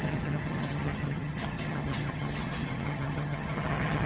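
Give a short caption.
Mercedes-Benz OF 1721 bus's six-cylinder turbodiesel engine running under way, its note rising and falling repeatedly with the throttle and gear changes.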